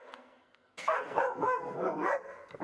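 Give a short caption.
A dog barking and whining in several short bursts, over a steady machine hum that stops and starts.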